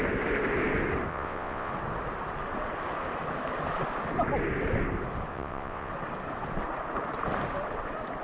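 Fast water rushing and splashing around a tube in a water-slide rapids channel, heard from right at the water's surface so it sloshes close to the microphone. The water noise is steady, with a few louder splashes about halfway through and near the end.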